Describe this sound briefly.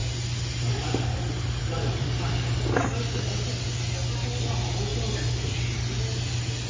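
Compressed air hissing steadily through a GISON GP-SA20-60 pneumatic vacuum suction lifter as its tip holds and lifts small loads, over a steady low hum.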